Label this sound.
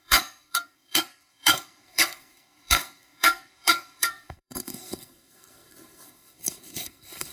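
metal strikes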